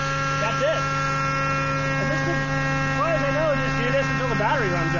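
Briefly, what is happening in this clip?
Electric motor driving the feed-system pump, running at a steady high whine with a stack of even tones.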